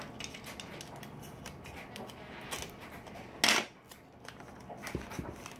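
Glossy catalog paper being handled and folded around a small wax sample: soft rustling with faint ticks, one louder crinkle a little past halfway, and a couple of light knocks on the table near the end.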